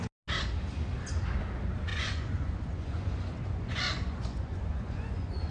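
Acorn woodpeckers giving a few short harsh calls, the clearest about one and a half seconds in and again about three and a half seconds in, over a faint low rumble.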